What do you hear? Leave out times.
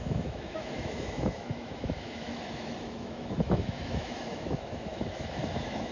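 Container wagons of a freight train running past, a steady rumble of wheels on rail with many wheel knocks and a few sharper ones.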